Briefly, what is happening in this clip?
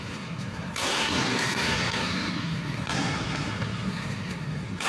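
Badminton rally.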